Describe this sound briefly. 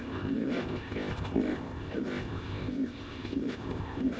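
KTM 250 dirt bike engine revving up and down continuously as the throttle is opened and closed.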